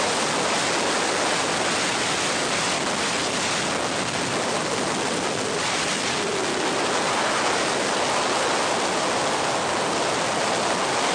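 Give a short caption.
Steady rushing noise of a helicopter in flight, heard from the cabin: a constant wash of air and engine noise with no clear rotor beat.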